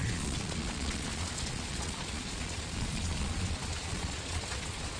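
Steady rain falling on trees and leafy undergrowth, an even hiss with scattered faint ticks of drops.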